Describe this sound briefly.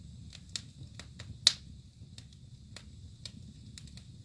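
Wood fire burning in a fireplace: irregular crackling and sharp pops over a steady low rumble of the flames, with a handful of much louder pops scattered among the small crackles.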